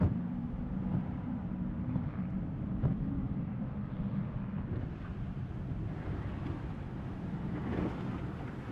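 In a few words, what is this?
boat engine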